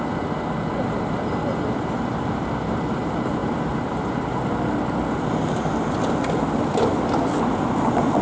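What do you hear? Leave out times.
Utrecht SIG light-rail trams and road traffic. A tram passes over street track amid traffic noise.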